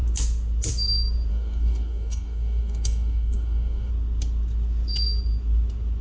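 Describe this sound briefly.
Small sharp clicks and taps of tools and small parts being handled while a smartphone is taken apart, over a steady low hum.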